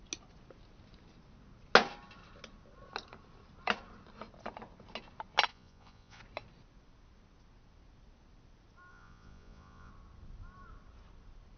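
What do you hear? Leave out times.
A string of sharp knocks and clicks.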